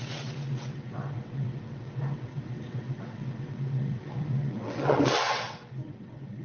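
Plastic grocery bags rustling as they are handled, over a steady low hum. About four and a half seconds in comes a louder, short burst of noise.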